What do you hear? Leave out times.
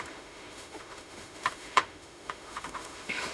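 Plastic deco mesh rustling and crinkling as it is pulled and pushed into puffed bubbles by hand, with scattered small clicks. Two dull knocks stand out.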